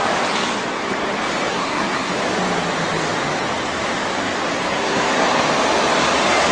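Steady hiss of road traffic: cars passing on a city street, growing louder near the end as another vehicle approaches.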